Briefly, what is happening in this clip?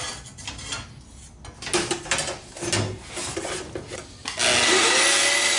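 Steel plate clattering as it is handled.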